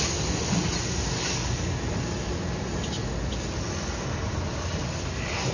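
Kintetsu 8400-series electric train rolling slowly into the station and braking toward a stop, its running noise gradually fading as the cars pass, with a few short hisses.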